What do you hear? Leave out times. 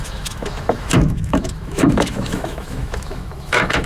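Hand ratchet and socket working the 14 mm rear strut top-mount nuts, breaking them loose: a string of sharp, irregular clicks and metal knocks.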